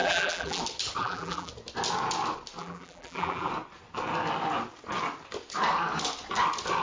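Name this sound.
dog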